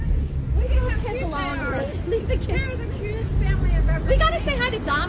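Indistinct talking by several people, over a steady low rumble.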